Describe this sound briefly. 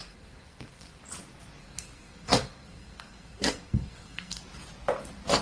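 White glitter slime being squeezed and folded by hand, giving about nine sharp, irregular clicks and pops as trapped air bursts from it.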